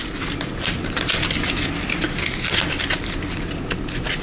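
A deck of paper board-game cards being shuffled and squared by hand: a faint, irregular run of light papery clicks and flicks.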